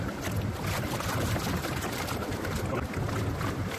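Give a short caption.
Shallow creek water running steadily around a plastic gold pan held in the flow.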